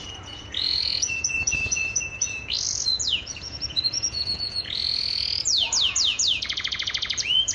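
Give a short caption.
Domestic canary singing: fast rolling trills and rapid runs of repeated chirps, phrase after phrase with short breaks, offered as the mating call of a female canary in breeding condition.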